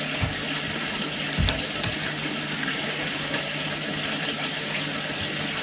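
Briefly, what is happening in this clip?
Red fox eating wet food from a metal tray close to the microphone: wet chewing and licking sounds with a few soft low knocks.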